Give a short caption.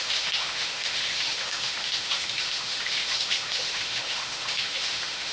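Rain falling steadily, with many separate drops ticking irregularly close by.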